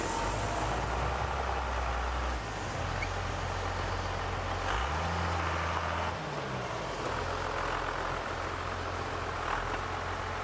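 1994 Dodge Ram 2500's 5.9-liter Cummins turbodiesel running at low revs as the truck crawls through deep snow, revving up briefly about five seconds in and settling back down.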